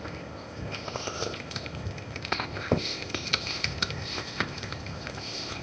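Domestic cat eating noodles: faint, scattered smacking and clicking of chewing over a low steady hum.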